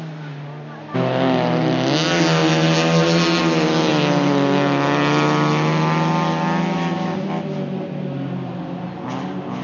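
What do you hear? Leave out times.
Suzuki Swift competition car's engine revving hard on a dirt track, its pitch rising and falling quickly again and again with throttle and gear changes.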